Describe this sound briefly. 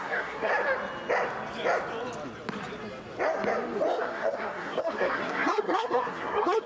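A dog barking repeatedly, with people's voices talking throughout.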